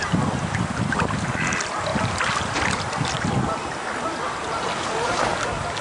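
Wind buffeting the microphone in gusts over a steady wash of lake water.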